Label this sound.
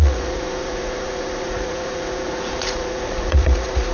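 desk handling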